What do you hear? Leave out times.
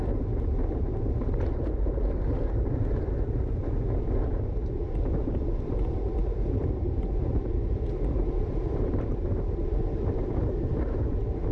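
Steady wind rushing over an action camera's microphone on a road bike in motion, with low road and tyre rumble underneath and a few faint clicks.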